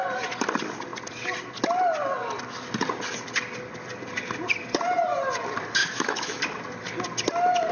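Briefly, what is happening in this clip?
A tennis rally on a hard court: sharp racket-on-ball strikes and ball bounces, with a loud, pitched shriek on four of the shots that falls in pitch.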